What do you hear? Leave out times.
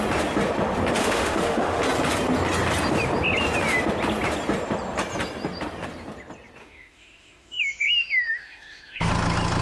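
Battery-powered toy steam locomotive running on plastic track, with a fast clattering and a whistle sounding several times.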